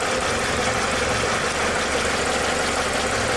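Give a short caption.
2008 Pontiac G5's 2.2L Ecotec four-cylinder engine idling steadily, heard close up in the open engine bay. The engine has an intermittent random misfire (code P0300) that makes it idle a bit rough.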